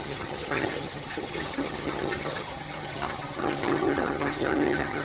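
Toilet flushing: a steady rush of water swirling through the bowl.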